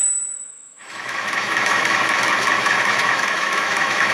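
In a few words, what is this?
milling machine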